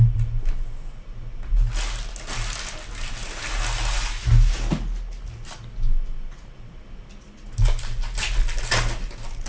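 Trading cards being handled and sorted by hand: paper card stock rustling, sliding and crinkling in irregular spells, with a quieter stretch a little past the middle.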